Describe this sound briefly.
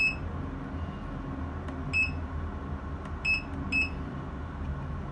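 Portable insulin cooler's control panel beeping as its buttons are pressed.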